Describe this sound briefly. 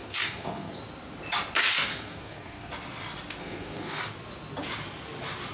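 Metal putty knife clicking and scraping in short irregular strokes as white putty is loaded onto it and spread along an edge.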